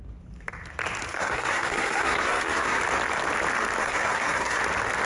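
Audience applauding: a few first claps about half a second in, then steady applause from a large crowd.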